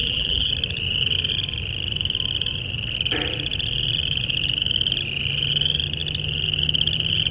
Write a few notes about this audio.
Spring peepers (chorus frogs) announce the beginning of spring. I sat on the side of the levee and recorded these frogs about 250 feet away from their seasonal pond. From prior experience I knew if I got any closer they would cease calling. As a result, there are also the sounds from the nearby concrete plant, birds circling overhead, planes and traffic.